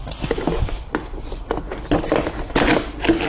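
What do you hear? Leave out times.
Scattered clicks, knocks and rattles of the hard plastic door module and window regulator of a MINI Cooper R56 being handled, with its wiring moved about.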